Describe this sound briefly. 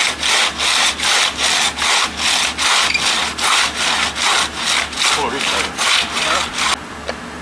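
Two axes chopping a felling notch into a standing tree.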